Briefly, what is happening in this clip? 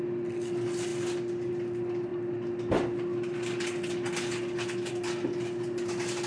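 A steady low electrical hum, with a few scattered light clicks and crackly handling noises as crumb-coated eggplant sticks are picked up and dipped.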